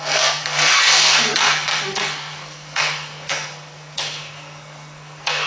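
Rubbing and scraping, loudest about a second in, followed by four short sharp knocks spaced about half a second to a second apart, over a steady low hum.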